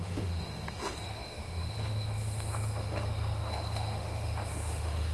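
Steady low hum with a faint high whine above it, and a few light clicks of metal brake parts being handled.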